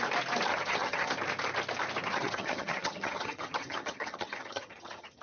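A small audience clapping, the applause thinning out and growing steadily fainter before cutting off abruptly just before the end.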